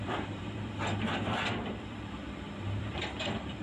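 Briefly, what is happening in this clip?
Heavy-equipment diesel engine running steadily with a low hum.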